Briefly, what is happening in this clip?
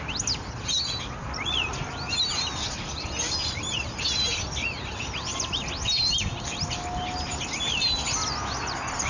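A flock of birds at a feeding calling over one another.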